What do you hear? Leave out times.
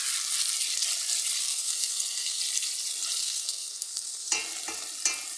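Chopped chili and garlic frying in oil in a stainless steel pot, a steady sizzle with fine crackling, stirred with a wooden spoon.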